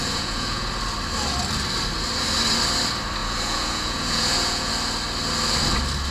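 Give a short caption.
Engine of a home-made 4x4 backhoe excavator running steadily while the hydraulics work the boom, with a high whine that swells and fades several times. Its tank has been run low on oil.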